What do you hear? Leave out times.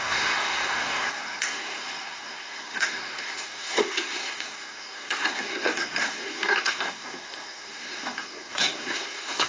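Scattered sharp clicks and clatter of small plastic and metal parts, a fuel filter bracket and its wire clips, being worked loose by hand.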